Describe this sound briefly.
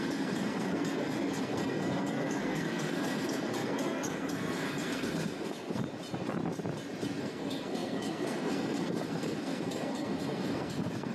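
Freight cars of a Union Pacific manifest train rolling steadily past a grade crossing, their wheels clicking sharply over rail joints at irregular intervals. The crossing's mechanical warning bell rings under the train noise.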